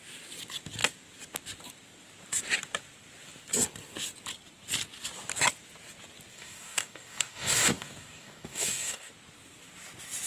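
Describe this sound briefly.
Irregular rubbing, scraping and scattered knocks of hands, clothing and a handheld camera against a bamboo climbing pole and tree bark as a climber works his way down a tall tree.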